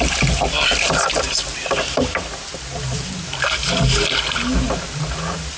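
Knocks and clicks of fishing rods and gear being handled in a kayak, a few sharp ones about a second apart, over a steady low rumble.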